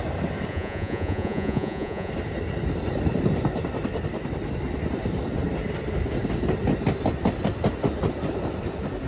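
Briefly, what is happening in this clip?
Amtrak passenger train cars rolling past close by.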